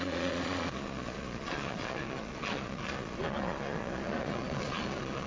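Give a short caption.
Diesel engines of heavy earthmoving machines, a wheel loader and a JCB backhoe loader, running with a steady low drone.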